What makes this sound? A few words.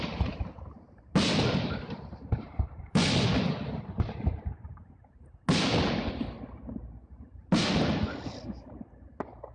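fireworks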